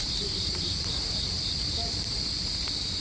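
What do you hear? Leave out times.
Steady high-pitched trilling chorus of night insects, crickets, with a few faint crackles from a wood campfire.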